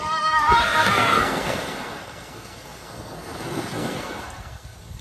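Small surf breaking and washing up a sandy beach, with a child's high-pitched shout lasting about a second at the start.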